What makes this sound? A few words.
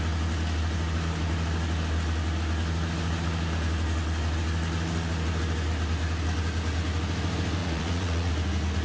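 car engine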